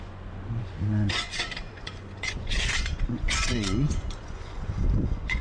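Stainless-steel parts of a wood-burning camping stove clinking and rattling against each other as they are picked up and handled, in a cluster of knocks about one and a half seconds in and a single clink near the end. Wind rumbles on the microphone underneath.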